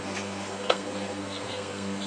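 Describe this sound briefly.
Small birds chirping in quick short calls over a steady low hum.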